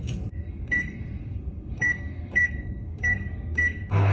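Microwave oven's keypad beeping five times as the buttons are pressed to set a 3-minute cook. Near the end the oven starts running with a steady low hum.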